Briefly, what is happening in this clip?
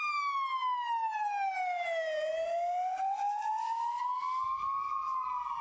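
Emergency-vehicle siren on a responding car, loud and close.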